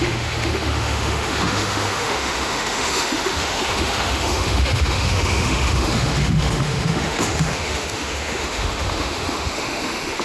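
Shallow creek running over stones, a steady rush and trickle of water. One sharp click comes about two-thirds of the way through.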